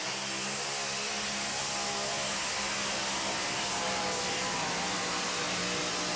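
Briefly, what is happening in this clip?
Two-wheel-drive pulling truck's engine under full power as it drags the weight-transfer sled.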